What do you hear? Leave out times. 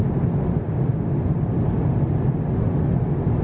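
Passenger-cabin noise of an Airbus A350-900: a steady, even low rumble of the engines and airflow.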